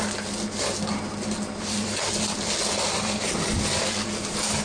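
Several short rustles of plastic shrink wrap and a cardboard record sleeve as a shrink-wrapped vinyl LP is handled, over a faint steady hum.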